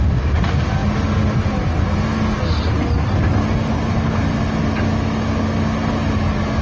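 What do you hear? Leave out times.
Komatsu PC150-5 hydraulic excavator's diesel engine running steadily under working load.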